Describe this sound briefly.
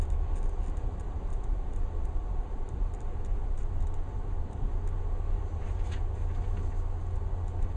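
383-series electric limited express train running, heard from inside the front car: a steady low rumble of wheels on rail.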